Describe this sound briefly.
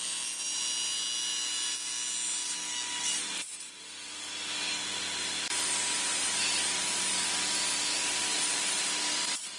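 Spindle moulder with a large cutter head running and cutting into clamped wooden boards. It gives a loud, steady cutting noise over the machine's hum, in four long stretches with short breaks between them.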